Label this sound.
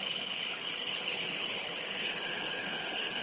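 brushless motor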